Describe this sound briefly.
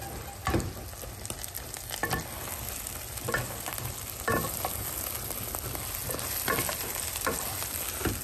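Egg, spinach and dried shrimp omelette sizzling in a frying pan while a wooden spatula stirs and turns it, with scattered knocks and scrapes of the spatula against the pan.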